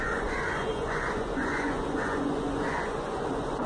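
A bird calling repeatedly, about six short calls in the first three seconds, then a single sharp click shortly before the end.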